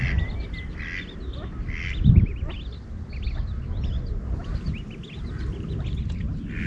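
A mallard hen and her ducklings calling on the water, a scatter of many short high calls. A low thump about two seconds in.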